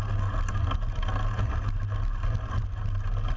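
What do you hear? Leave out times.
Mountain bike rolling fast over a dirt trail, heard from a camera mounted low on the bike near the wheel: a loud, steady low rumble of tyre and frame vibration, with scattered knocks from bumps.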